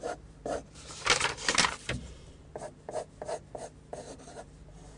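Pencil lead scratching across paper in a run of short sketching strokes as an ellipse is drawn freehand; the loudest strokes come about a second in, followed by shorter, fainter ones.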